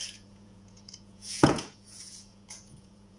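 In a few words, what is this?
screwdriver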